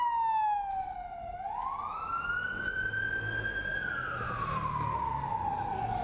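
Ambulance siren wailing: its pitch falls, climbs to a high note held for a couple of seconds, falls slowly again and starts to climb near the end.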